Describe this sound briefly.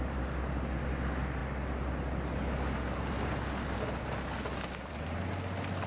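Railway snow blower cutting through deep drifted snow: a steady rushing hiss of snow being thrown over a low engine drone.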